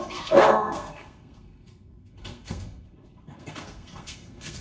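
A dog barks once, loudly, about half a second in, excited at a closed door as someone arrives home. Light scratching and clicking of paws at the door and on the tile floor follow.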